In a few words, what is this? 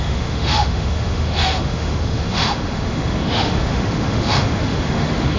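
breathing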